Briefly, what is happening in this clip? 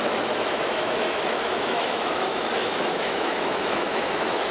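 Train of R68 subway cars departing an underground station, running past with a steady, loud rolling noise of wheels on rail.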